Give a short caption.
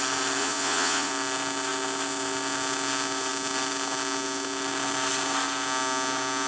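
AC TIG welding arc on aluminum, a steady buzz. The balance is set to 60% electrode positive, too much cleaning, which makes the tungsten ball up and disappear.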